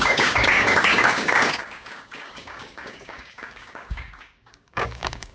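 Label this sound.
applause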